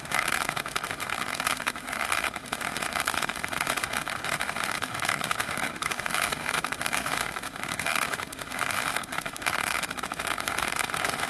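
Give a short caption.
Speedboat engines running at high speed, with water rushing along the hull.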